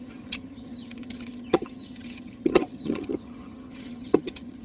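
A small knife slicing pieces of green capsicum held in the hand: about half a dozen short, crisp snaps at irregular spacing.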